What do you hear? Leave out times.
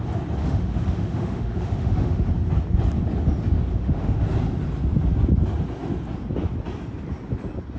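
Freight train's refrigerated boxcars rolling across a river trestle bridge: a continuous low rumble of wheels on rail with scattered clicks over the rail joints, swelling louder a couple of times.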